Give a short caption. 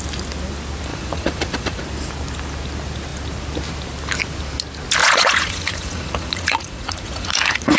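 Shallow water sloshing and splashing in irregular short bursts, stirred by hands groping through mud and water for snails and crabs.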